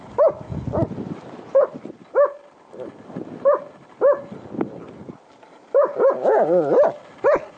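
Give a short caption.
A dog barking repeatedly during rough play with another dog.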